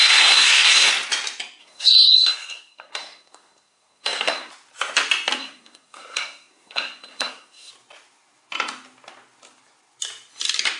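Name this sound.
plastic blocks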